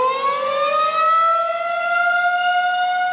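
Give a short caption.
Federal Signal 2001-130 rotating electromechanical warning siren starting up for the steady Alert signal.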